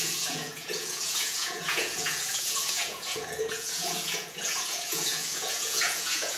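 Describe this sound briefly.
Water running from a bidet's jet into the ceramic bowl, splashing unevenly as a Weimaraner puppy laps and snaps at the stream.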